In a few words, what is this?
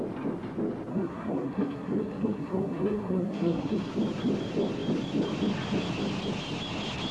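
freight train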